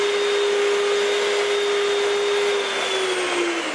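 Electric stand mixer motor running steadily with a whine as it beats butter. About three seconds in it is switched off, and the motor winds down, falling in pitch and fading.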